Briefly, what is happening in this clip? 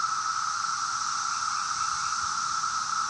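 Chorus of 17-year periodical cicadas: a steady, unbroken drone of countless insects singing together, without rising or falling.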